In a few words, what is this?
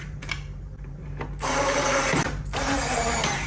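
rotary tool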